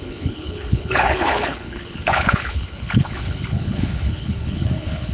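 Footsteps and swishing through wet field vegetation, with two louder brushing, splashy swishes about one and two and a half seconds in. Behind them, crickets chirp steadily, about four pulses a second.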